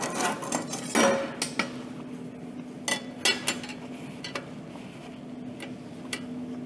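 Steel tubing being set in place and squared up on a steel welding table: several sharp metal clinks and knocks, the loudest about a second in, over a faint steady hum.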